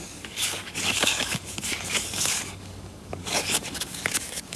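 Trading cards sliding against one another as they are flipped through by hand, in about four short, faint swishes.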